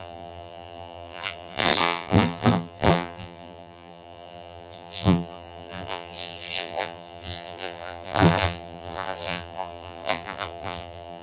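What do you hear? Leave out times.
Handling noise from two Sony Walkman cassette players, a WM-F15 and a WM-9, being picked up, opened and set down on a tabletop: scattered plastic clicks and knocks, a few much louder than the rest, over a faint steady hum.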